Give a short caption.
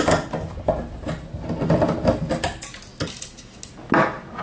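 Metal clinking and rattling as a screwdriver works in the transponder's metal chassis and a cover is lifted out of it. Scattered clicks and scrapes, with a few sharp clanks.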